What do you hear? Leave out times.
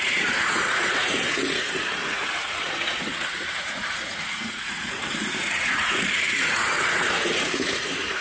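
Miniature HO-scale live steam locomotive running around a loop of track, giving a hissing, rattling running noise.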